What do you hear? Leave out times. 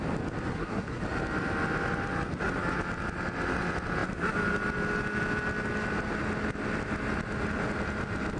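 Kawasaki Z1000's inline-four running through an aftermarket exhaust with its baffle fitted, at a steady cruise under heavy wind rush on the microphone.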